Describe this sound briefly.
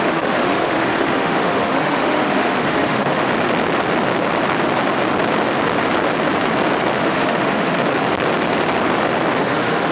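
A dense daytime firework barrage fired from the ground, its bangs so many and so close together that they merge into one steady, unbroken crackling noise.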